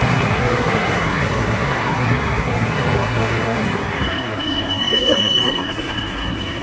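Steady city street traffic noise with a low engine hum, and a thin steady high-pitched whine that comes in about halfway through.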